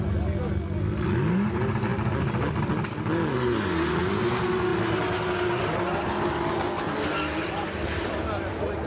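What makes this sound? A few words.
car engine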